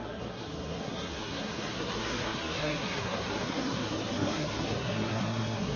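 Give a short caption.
A motor vehicle passing close by on a city street.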